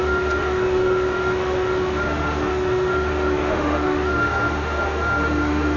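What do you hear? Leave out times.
Plastic pipe extrusion line running in a factory hall: a steady machinery hum made of several constant tones over a low drone.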